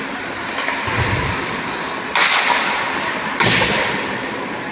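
Two sharp cracks of an ice hockey puck being struck, about a second apart, each ringing briefly in the rink's echo over a steady arena background.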